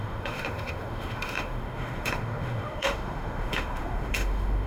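Irregular light taps and scrapes, about seven in all, the loudest a little past the middle, as a small hand tool digs at dirt and stones at the base of a concrete wall.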